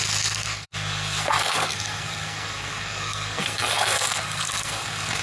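Shallow pond water sloshing and splashing around a clay pot as it is worked by hand, in three separate splashes a couple of seconds apart, over a steady low hum.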